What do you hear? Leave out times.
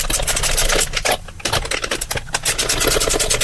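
Ratcheting wrench clicking in quick runs as bolts and nylon-insert lock nuts are tightened, between single clicks and knocks of metal tools being handled.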